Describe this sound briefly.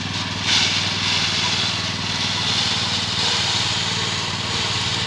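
Small single-cylinder petrol engine running steadily, driving a rice thresher. Louder hissing spells come and go.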